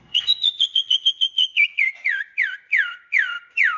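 A series of short whistled notes, fast and level at first, then slowing, with each later note sliding downward so that the series ends lower in pitch.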